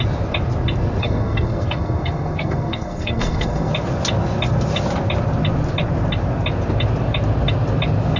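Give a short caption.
Lorry cab interior.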